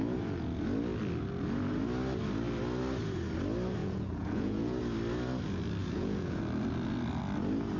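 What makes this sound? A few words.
ATV engine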